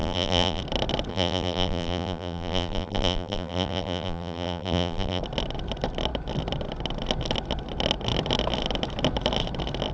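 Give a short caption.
4x4 vehicle driving up a rough dirt track: engine and tyre noise with a constant clatter of small knocks and rattles from the bumpy surface.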